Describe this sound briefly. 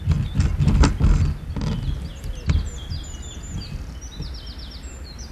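Small songbirds singing high, rapid trills and chirps, repeated on and off throughout.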